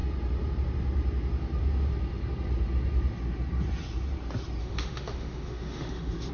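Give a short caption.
Interior noise of an NJ Transit Multilevel rail coach under way: a steady low rumble of the train running on the track.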